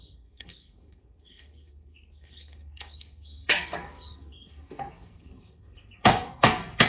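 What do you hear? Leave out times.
Hammer striking a wooden beehive frame.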